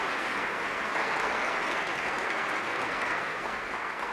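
A large audience applauding steadily, a dense clapping that fills the hall.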